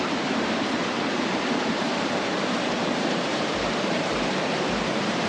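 Steady, loud rush of water in a mountain creek canyon.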